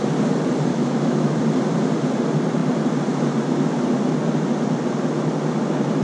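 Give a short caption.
Whitewater churning loudly around an open canoe's bow in a rapid.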